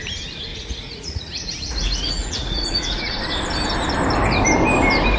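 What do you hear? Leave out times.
Several small songbirds chirping and twittering, with quick repeated trills.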